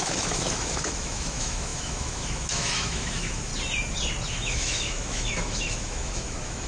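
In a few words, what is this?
birds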